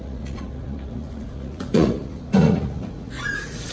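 Two loud knocks from a kitchen cabinet, about half a second apart, as it is banged open and shut. A faint steady hiss starts near the end.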